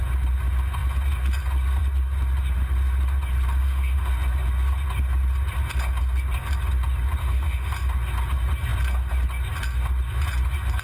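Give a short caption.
Off-road race buggy's engine idling: a loud, steady low rumble.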